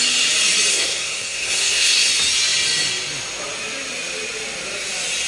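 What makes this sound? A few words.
workshop noise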